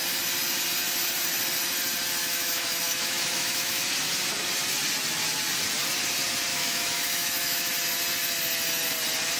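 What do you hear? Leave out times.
Sawmill band saw running and cutting lengthwise through a log: a steady rasping of the blade through the wood.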